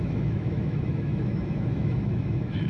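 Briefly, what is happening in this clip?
Steady low rumble of a Boeing 777-300's turbofan engines and rushing airflow, heard inside the passenger cabin in flight.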